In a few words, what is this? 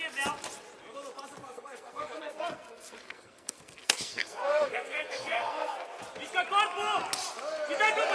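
ringside shouting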